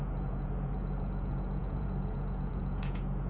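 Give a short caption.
Camera self-timer counting down.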